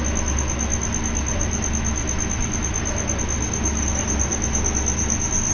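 A cricket chirping in a steady, rapidly pulsing high-pitched trill, with a low steady hum underneath.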